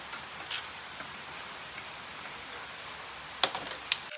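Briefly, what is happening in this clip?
Engine wiring harness being unplugged and pulled by hand: a busy string of clicks, rattles and rubbing from plastic connectors, wires and hand tools. The sound changes abruptly several times.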